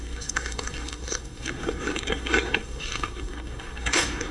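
Close-miked chewing of a battered fried chicken wing, with small crunches of the crisp batter. A single sharp smack of the lips about four seconds in, as the bare bone is pulled out of the mouth.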